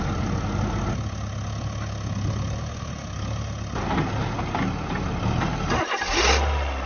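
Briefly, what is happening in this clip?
Truck engine sound, idling and revving, changing abruptly several times.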